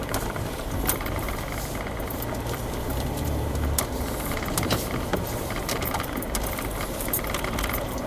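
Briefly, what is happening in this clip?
A 4x4's engine running at low speed as it crawls a rough trail, heard from inside the cab, with frequent rattles and clinks of loose things as the truck rocks over the ground.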